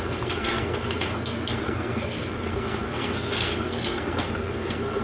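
Semolina halwa cooking in sugar syrup in a pot on a gas burner: a steady low bubbling, with a few faint taps and scrapes as raisins, almonds and cardamom are stirred in with a wooden spoon.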